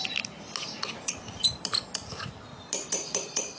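Metal teaspoon clinking against the inside of a ceramic cup while stirring thick milk paint: scattered clinks, then a quick run of four about two and a half seconds in.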